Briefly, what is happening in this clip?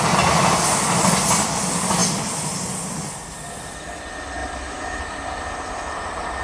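Container freight train hauled by a JR Freight EH500 electric locomotive passing close by: the steady running noise of its wagons' wheels on the rails.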